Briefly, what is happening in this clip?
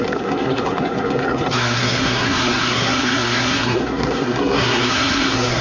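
Benchtop drill press running with a Forstner bit boring a flat-bottomed pocket into a wooden board. A steady motor hum sits under a scraping cutting noise that grows and fades several times as the bit is fed into the wood and eased back.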